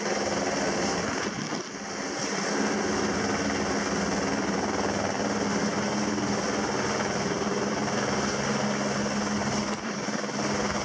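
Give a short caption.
Helicopter hovering overhead with a load slung on a long line.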